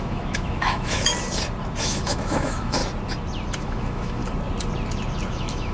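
Close-up wet chewing and lip smacking of someone eating braised beef head meat, with many small quick mouth clicks and a couple of short hissing breaths about one and two seconds in.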